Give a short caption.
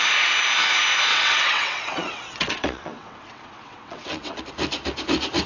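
A scraper scraping a heat-softened pad off the underside of a plastic planter saucer in quick, repeated strokes, in two runs.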